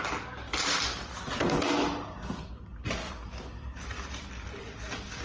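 Paper food wrapper rustling and crinkling as it is handled, with a few short bursts and two sharp crackles about one and a half seconds in, then softer rustling.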